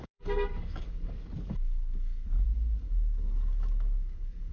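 A car running on the road, heard as a steady low rumble that grows louder partway through, with a short horn toot about half a second in.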